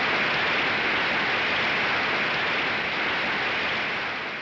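Audience applause as a dense, steady wash of clapping, fading out near the end.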